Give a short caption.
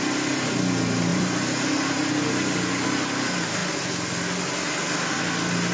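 1935 Hoover 825 upright vacuum cleaner running steadily as it is pushed back and forth over a rug: motor and fan whine with airflow noise, and its belt-driven brush roll works the carpet. The freshly restored machine runs like new.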